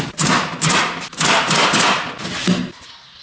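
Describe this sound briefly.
Cordless drill driving screws into pine boards.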